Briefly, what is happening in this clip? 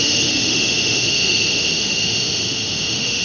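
McDonnell Douglas F-15 Eagle's twin Pratt & Whitney F100 turbofans at taxi power: a steady high whine over a rumble as the jet taxis past.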